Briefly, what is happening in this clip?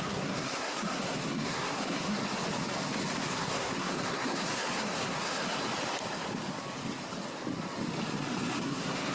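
Ocean waves washing in a steady rushing hiss that swells and eases, mixed with wind.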